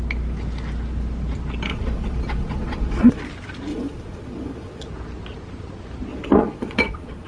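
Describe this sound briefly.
A wooden spoon stirring rice and vegetables in a glass mixing bowl, scraping and knocking against the glass, with scattered clinks and taps of utensils and dishes.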